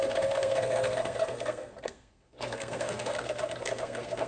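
Heavy-duty Sailrite sewing machine stitching a seam down a folded fabric handle strap, running steadily. It stops for about half a second around two seconds in, then runs again for the reverse stitching at the end of the seam.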